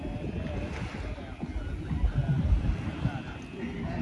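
Wind buffeting the microphone, loudest in gusts around the middle, over the wash of light waves at the shoreline, with faint voices of people nearby.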